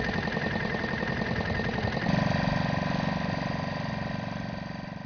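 A small engine running with a rapid, even knocking beat. It changes tone a little over one and a half seconds in and fades away near the end.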